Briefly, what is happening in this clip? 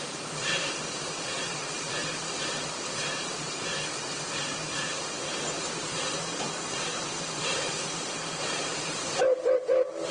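Denver & Rio Grande Western C-18 class 2-8-0 steam locomotive No. 315 standing with a steady hiss of steam and scattered soft ticks.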